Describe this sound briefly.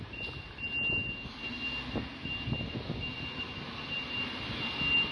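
MAN TGS 26.320 garbage truck's diesel engine running as the truck reverses.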